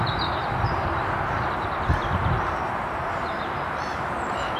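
Small songbirds chirping in short, high, scattered calls over a steady outdoor background hiss, with a couple of low bumps about two seconds in.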